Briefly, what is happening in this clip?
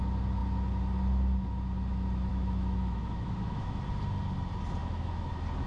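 Cummins ISM inline-six diesel of a Freightliner FLD 112 semi, heard from inside the cab while driving.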